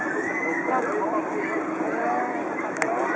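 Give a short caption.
Voices of people chatting in the background over a steady low hum.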